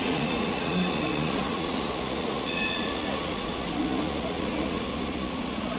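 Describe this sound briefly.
Two-car Muni Breda light-rail train running along the platform: a steady rumble of steel wheels on rail and traction motors.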